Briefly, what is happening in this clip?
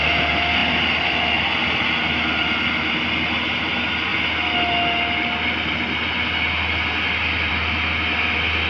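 Hamm single-drum road roller's diesel engine running steadily as the roller drives over a dirt road, with a short wavering whine rising over the engine note now and then.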